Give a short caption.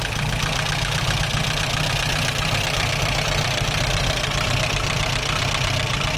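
Vintage MG's twin-carburettor engine idling steadily at about 1,000 rpm.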